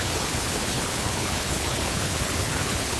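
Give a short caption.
Steady, unchanging hiss of static noise at one even level, covering everything else.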